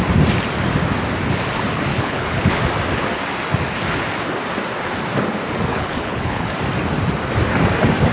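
Gusty wind buffeting the microphone over the wash of choppy sea against a sea wall, with a short sharp noise near the end.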